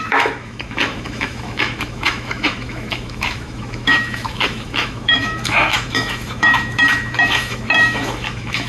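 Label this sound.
eating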